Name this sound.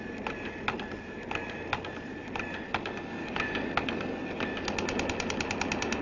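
gunfire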